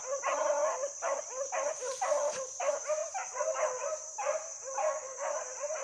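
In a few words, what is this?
dog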